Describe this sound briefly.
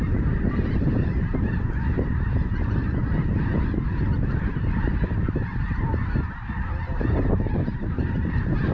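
Large flock of snow geese calling in flight, a dense, steady din of many overlapping honks.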